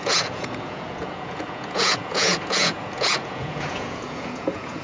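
Cordless drill boring through a hardwood (Iroko) board in short rasping bursts: two right at the start, then four more in quick succession about two to three and a half seconds in.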